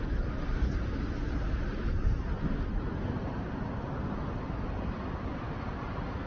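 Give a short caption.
Road traffic on a city street: cars and a van passing as a steady rumble.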